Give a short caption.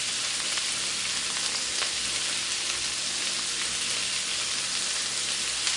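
Shredded rotisserie chicken frying in olive oil in a skillet: a steady, high sizzling hiss with a few faint crackles.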